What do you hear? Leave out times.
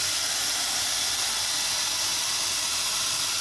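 Kitchen mixer tap running cold water into a plastic measuring jug, a steady rushing hiss as the jug fills.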